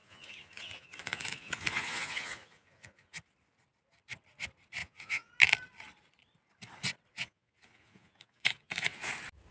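Close rustling and crackling of leafy plant stems being handled, a longer burst early on and then a string of sharp clicks and short scrapes.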